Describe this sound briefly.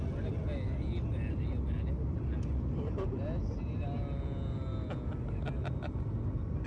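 Boeing 737 jet engines at takeoff thrust, heard from a cabin window seat.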